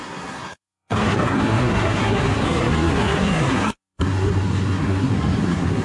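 Steady outdoor noise, a low rumble under a hiss, in three pieces broken by short silences about a half and three and a half seconds in; the middle piece is the loudest.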